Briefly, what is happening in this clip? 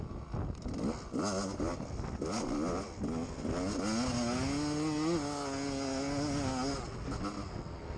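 Dirt bike engine being ridden hard, revving up and easing off again and again as the rider works the throttle and gears.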